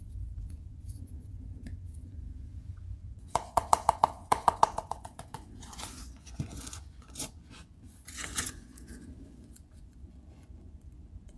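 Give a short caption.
Hand-work noises on a resin lure body as lead ballast weights are set into their holes and worked flush.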